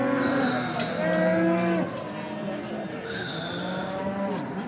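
Cattle mooing: one loud, drawn-out moo over the first two seconds that breaks off sharply, then fainter lowing through the rest.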